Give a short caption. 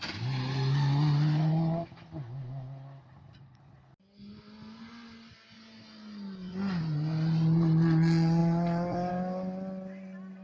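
Two rally cars pass one after the other at high revs.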